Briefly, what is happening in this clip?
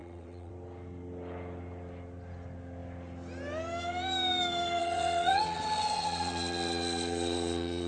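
Freewing Su-35S R/C model jet's electric ducted fans whining in flight.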